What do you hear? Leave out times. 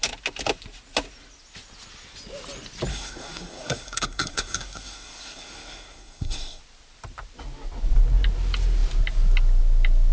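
Several separate clicks and knocks.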